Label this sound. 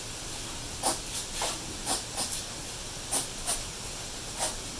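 pencil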